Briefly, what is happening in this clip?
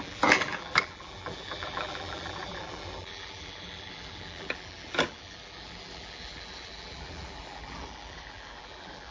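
Marbles clattering through a plastic VTech Marble Rush track.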